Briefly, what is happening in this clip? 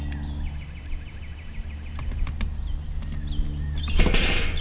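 A songbird sings in the background.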